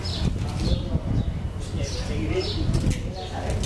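Indistinct background chatter from several people, with repeated short bird chirps that drop in pitch, each lasting a fraction of a second.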